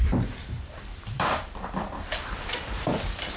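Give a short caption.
A plastic water bottle flipped onto a skateboard deck on a tiled floor. It lands with sharp knocks, five of them spread apart.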